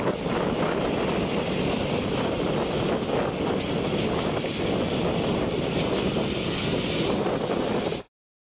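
Road and engine noise of a moving vehicle riding along a concrete road, with wind buffeting the microphone; it cuts off abruptly near the end.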